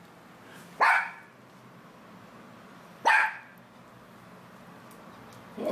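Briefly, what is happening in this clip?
Small puppy barking.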